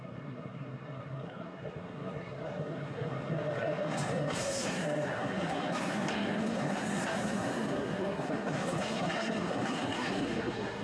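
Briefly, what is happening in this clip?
New Jersey Transit electric train, an ALP-46 locomotive with Comet V coaches, approaching and passing close by at speed. A rumble builds with a few steady tones over it.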